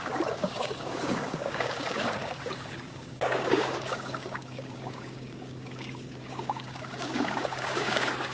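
Shallow seawater splashing and sloshing around a wader's legs as a gill net is hauled in hand over hand and dragged through the water, with surges of splashing and a steady low hum underneath.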